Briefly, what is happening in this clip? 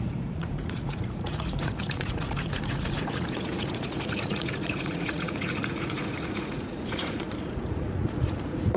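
Liquid pouring and trickling steadily.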